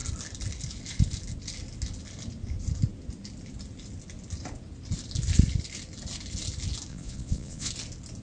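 Gloved hands handling the plastic tray and wrapped supplies of a catheter kit: irregular rustling and crinkling of packaging with light plastic clicks and taps, and a few louder knocks.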